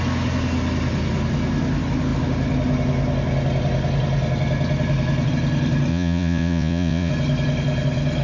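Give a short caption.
1968 Ford Mustang's 289 small-block V8 running steadily at idle.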